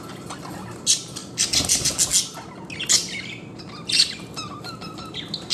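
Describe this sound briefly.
Budgerigars giving many short, sharp squawks and chirps, scattered irregularly.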